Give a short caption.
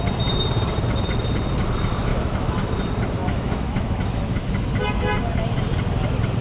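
Vintage Vespa Sprint two-stroke scooter engine running while riding, under a steady low wind rumble on the microphone.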